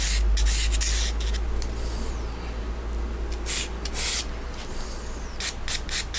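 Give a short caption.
Charcoal stick scratching on drawing paper in short strokes.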